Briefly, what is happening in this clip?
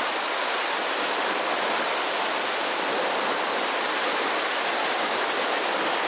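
Waves breaking and washing onto a beach: a steady surf hiss that swells gently a few times as individual waves break.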